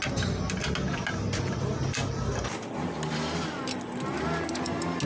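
Sharp metallic clicks and clinks of a spark-plug spanner and its tommy bar against the engine casing as a spark plug is screwed into the threaded hole, several in the first two seconds and fainter ones near the end. A low background hum cuts out about halfway through.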